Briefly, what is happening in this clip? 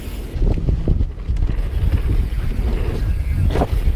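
Downhill mountain bike running fast down a dirt trail: heavy wind buffeting on the camera microphone over the rumble of the tyres, with a few sharp knocks and rattles as the bike hits bumps.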